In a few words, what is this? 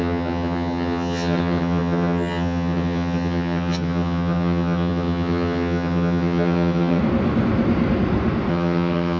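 rumble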